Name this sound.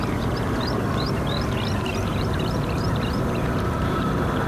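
sheep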